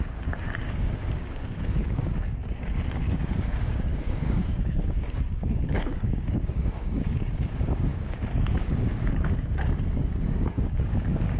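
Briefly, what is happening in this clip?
Wind buffeting the microphone of a mouth-held action camera on a mountain bike descent, with the rider's breathing close to the microphone and scattered rattles and clicks from the bike and tyres on gravel.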